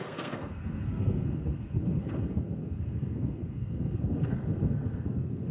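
Railcar rolling past close to the microphone: a dense low rumble that builds in about half a second in and holds steady, with a couple of brief faint higher squeals.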